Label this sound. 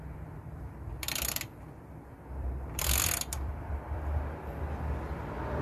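ratchet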